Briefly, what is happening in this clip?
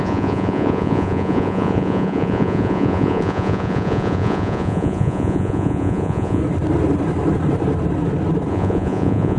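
Airbus A319 cabin noise from a seat by the wing: the steady drone of the jet engines and rushing air, with a few constant hum tones.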